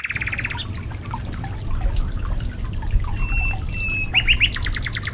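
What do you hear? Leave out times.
Birds chirping in short repeated trills.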